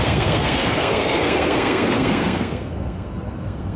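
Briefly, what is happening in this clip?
Steady rush of water from a rocky waterfall and plunge pool, with wind buffeting the microphone.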